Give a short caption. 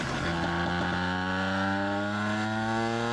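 Two-stroke 100cc 2Fast-kitted Minarelli AM6 motard engine running on a roller dyno with a Derbi exhaust fitted. It holds fairly steady revs.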